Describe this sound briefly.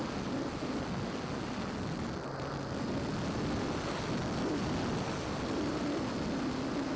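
Electric motor and propeller of a small foam RC plane (Techone Mini Tempo 3D) in flight, heard through its onboard keychain camera's microphone.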